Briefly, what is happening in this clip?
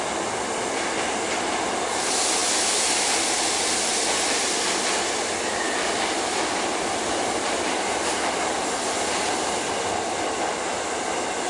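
Keisei electric train in an underground station, a steady rumble and hum echoing off the platform walls.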